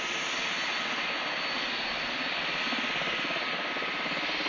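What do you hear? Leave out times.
Boeing CH-47J Chinook's turbines running on the ground with the rotors not yet turning.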